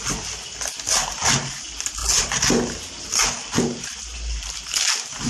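Kitchen knife slicing raw white cabbage into thin shreds: a run of crisp crunching cuts, about two to three a second.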